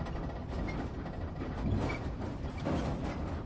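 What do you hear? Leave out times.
Inside a vehicle driving off-road.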